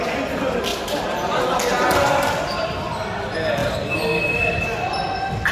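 Volleyball court sounds in an echoing sports hall: players' indistinct voices, a ball bouncing on the hardwood floor, and several short high squeaks of sneakers on the court.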